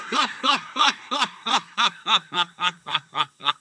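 A man laughing in a long, even run of short syllables, about four a second, that grow shorter and fainter toward the end.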